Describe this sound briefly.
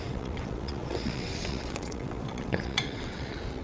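Close-miked sandwich eating.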